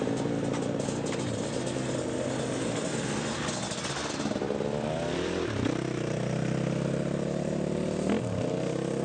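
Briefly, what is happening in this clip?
Several enduro dirt-bike engines idling and revving at a start line, the throttle blipped again and again so the pitch sweeps up and down. Later, motorcycles ride the dirt track, engine pitch rising as they accelerate, with a couple of short dips at gear changes.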